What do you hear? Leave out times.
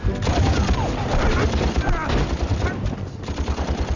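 Rapid sustained gunfire from machine guns and rifles, with shots following one another in quick runs.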